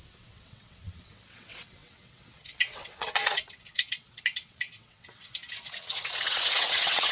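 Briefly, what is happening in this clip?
Whole chicken frying in hot oil in a wok over a wood fire.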